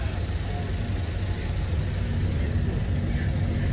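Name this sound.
bus engine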